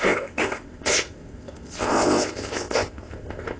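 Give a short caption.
Close-up eating sounds.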